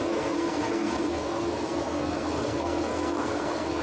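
Tomato-based sauce boiling in a frying pan: steady bubbling, with a steady low hum underneath.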